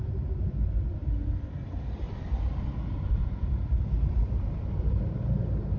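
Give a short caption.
Road and engine rumble heard inside a car moving in slow traffic.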